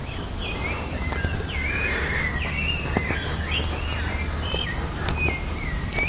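A bird singing a long string of short whistled notes that slide up and down in pitch, over a faint low rumble. A brief loud noise comes near the end.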